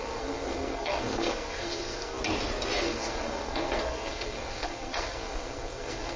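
A handful of faint, irregular clicks and taps from hands working inside a desktop computer's metal case, unplugging the case fan's cable from the motherboard.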